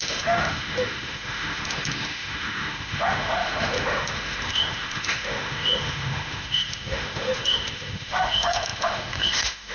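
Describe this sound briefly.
A wood fire crackles faintly in a metal fire pit, with a few sharp pops.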